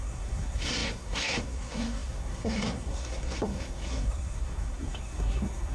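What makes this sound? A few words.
person breathing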